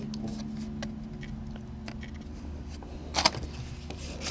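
Baseball trading cards being thumbed through by hand: faint ticks of card edges and a short sliding rustle about three and a half seconds in, over a steady low hum.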